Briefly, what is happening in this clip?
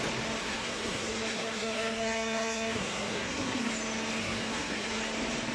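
Horizontal hydraulic cardboard baler and its feed conveyor running: a steady machine hum with a constant whir over it, unchanging throughout.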